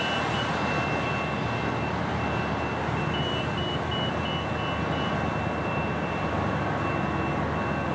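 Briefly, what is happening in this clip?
Steady, loud rushing rumble of vehicle noise with a faint steady high tone through it.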